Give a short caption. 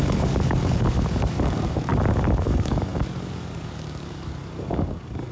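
Motorcycle engine accelerating.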